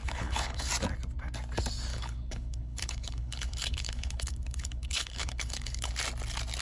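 Foil wrapper of a hockey card pack crinkling and tearing as packs are handled and one is ripped open, in irregular sharp crackles, the loudest about halfway through and near the end.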